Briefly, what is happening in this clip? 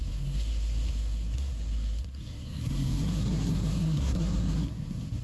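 Aiwa 5.25-inch woofer in a small cardboard box playing loud, deep bass notes that step from pitch to pitch, the plastic sheet over it buzzing with a hiss.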